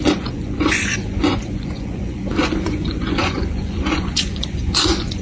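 A person chewing a mouthful of crunchy raw vegetable salad, giving faint scattered crunches, then one louder sharp crunch about four and a half seconds in.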